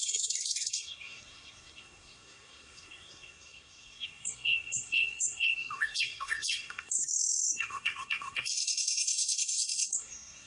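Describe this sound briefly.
A small songbird singing in three bouts of quick high chirps and trills, some ending in a harsh buzzy trill, with quiet pauses in between.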